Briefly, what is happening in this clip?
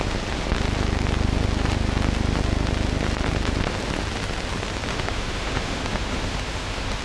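Steady hiss with scattered sharp clicks: the background noise of a silent newsreel film transfer that has no soundtrack.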